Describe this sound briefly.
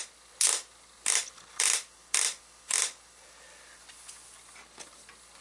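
Rebuilt Chevy HEI distributor firing its spark as its shaft is turned by hand.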